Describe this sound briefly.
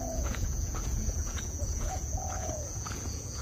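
Rural outdoor ambience: a steady high-pitched insect trill.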